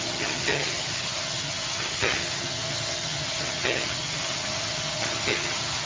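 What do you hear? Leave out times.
Automatic rollover car wash machine running: a steady hiss of water spray over a steady mechanical whine.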